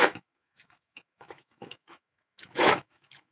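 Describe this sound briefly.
Close-miked eating: a person chewing and crunching food in irregular bursts.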